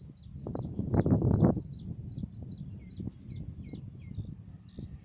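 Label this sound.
golf club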